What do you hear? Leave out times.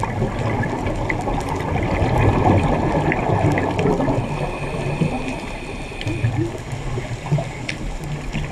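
Scuba diver breathing underwater through a regulator.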